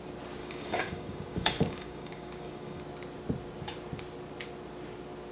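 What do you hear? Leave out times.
Sparse light clicks and taps of a metal cookie scoop and meatballs against a baking sheet as the meatballs are portioned out, with a faint steady hum underneath.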